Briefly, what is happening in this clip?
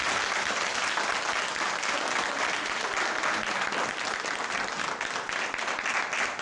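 Audience applauding: a room full of people clapping steadily.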